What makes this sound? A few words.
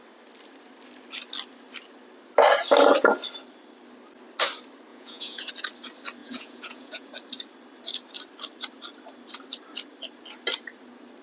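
fish scaler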